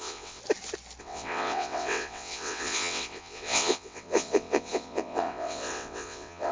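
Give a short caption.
Two cats, a black-and-white cat and an orange tabby, in a standoff and fight: long rising, wavering yowls.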